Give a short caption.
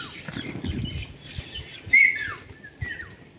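A flock of Merino-cross sheep and lambs bleating in short calls scattered throughout, several of them high and falling in pitch.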